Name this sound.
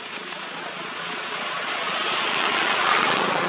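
noise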